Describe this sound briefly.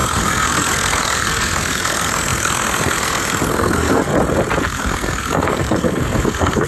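Toyota LandCruiser engine running at idle, a steady low note with louder, uneven stretches now and then.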